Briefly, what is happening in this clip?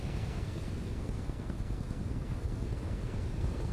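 Wind buffeting the microphone with a steady low rumble, over the wash of surf breaking on the beach.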